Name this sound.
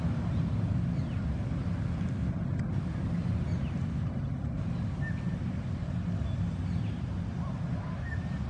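train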